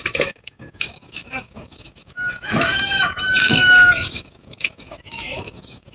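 A rooster crows once, a drawn-out call of about two seconds starting roughly two and a half seconds in. Light crackling and snapping of dry garlic bulbs being broken apart by hand is heard around it.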